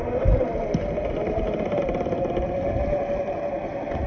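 Scale RC crawler's electric motor and gear drive whining steadily at crawling speed, with low rumble underneath.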